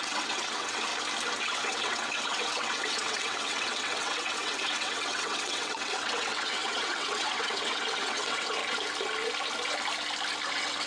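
Water running steadily in a thin sheet over a DIY miller table, a gold-concentrate cleaning table, washing black sand across the sloped deck. A steady low hum sits under the water, and there is a single sharp click about six seconds in.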